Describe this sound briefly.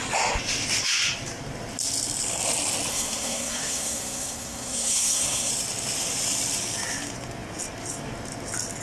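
A spoon stirring milk and vermicelli in a metal pot, with scattered scrapes and knocks against the pot.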